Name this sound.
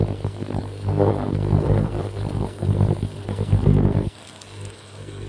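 motor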